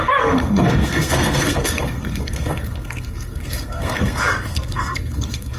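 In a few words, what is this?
dog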